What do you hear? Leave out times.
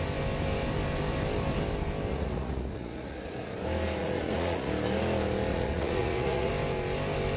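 Crate Late Model dirt race car's V8 engine heard from inside the cockpit, running hard at high revs.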